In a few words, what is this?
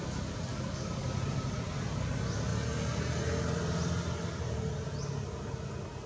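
vehicle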